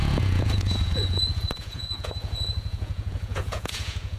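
Yamaha XT600 single-cylinder four-stroke engine running as the bike passes close and pulls away, the engine sound dropping after about a second and a half. Sharp pops from Roman candles being fired at the rider come several times, more of them near the end.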